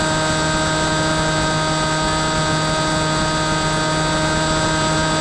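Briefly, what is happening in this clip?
Electric motor and pusher propeller of an FX-61 Phantom flying wing running in flight, a steady whine with wind rushing past the onboard camera.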